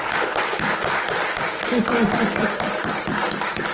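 A small audience clapping: irregular, separate hand claps rather than a dense roar of applause.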